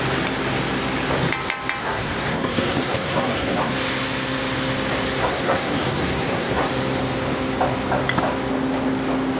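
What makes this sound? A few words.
wok frying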